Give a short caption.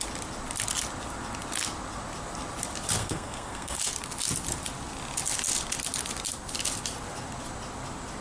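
A kitchen knife slicing through a block of cold process soap: a series of short, irregular scraping strokes, with a few soft knocks among them.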